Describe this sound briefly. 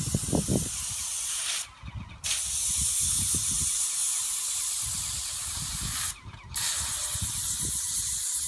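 Airless paint spray gun hissing in long passes across a garage door.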